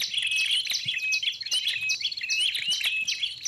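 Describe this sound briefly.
Olive-backed tailorbird calls mixed with red-headed tailorbird calls, played as a bird-lure recording.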